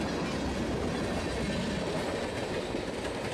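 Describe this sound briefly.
Freight train's tank cars and boxcars rolling past close by: a steady rumble and clatter of steel wheels on the rails.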